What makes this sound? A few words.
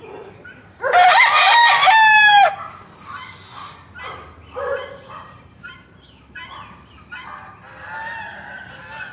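rooster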